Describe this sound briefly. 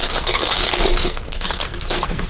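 Foil wrappers of 2018-19 Panini Donruss basketball card packs crinkling as they are handled and torn open, in a few faint bouts.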